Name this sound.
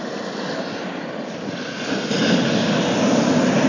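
ocean surf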